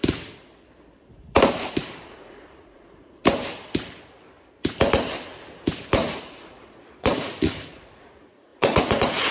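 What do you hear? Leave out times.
Aerial fireworks going off in quick succession.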